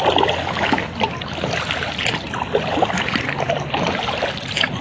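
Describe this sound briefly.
Kayak paddling in calm water: the paddle blades dip and splash, with drips and small clicks at an irregular pace.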